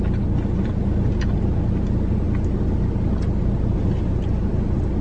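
Steady low hum of a running car engine, with faint, scattered small clicks of someone chewing food.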